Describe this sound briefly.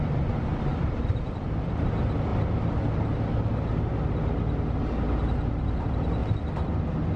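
Inside a 2012 Gillig low-floor hybrid transit bus under way: its Cummins ISL9 diesel and road noise make a steady loud rumble with a low hum.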